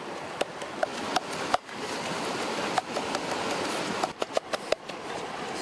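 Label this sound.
stream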